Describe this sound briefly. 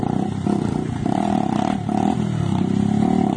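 Stunt motorcycle's engine revving over and over, its pitch rising and falling as the throttle is worked to hold the bike up in wheelies.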